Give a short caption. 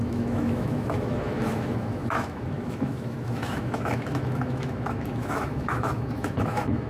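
A metal spoon stirring thick masala gravy in a metal kadhai: irregular scraping and clinking of the spoon against the pan.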